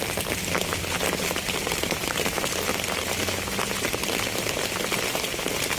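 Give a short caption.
Steady rain with a dense, even patter of raindrops hitting a surface.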